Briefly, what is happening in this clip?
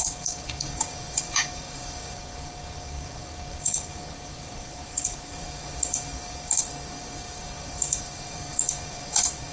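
Computer mouse button clicking at irregular intervals, single clicks and quick pairs, over a faint steady electrical hum.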